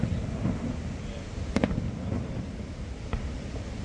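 Fireworks shells bursting: a sharp bang right at the start, a louder one a little under two seconds in and another just after three seconds, with a few fainter pops. A steady low rumble runs beneath them.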